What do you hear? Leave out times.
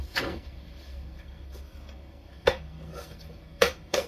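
Hard plastic clicks and knocks as the grey filter frame is worked out of its slot in a Bosch GL-30 vacuum cleaner's bag compartment.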